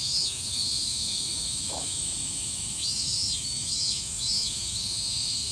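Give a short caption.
Cicadas calling.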